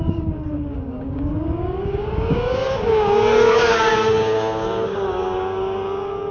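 600 cc sport motorcycles at full throttle on a drag run, the engine note climbing and dropping back at each gear change. It is loudest as a bike passes close about three and a half seconds in, then eases as the bikes go away down the strip.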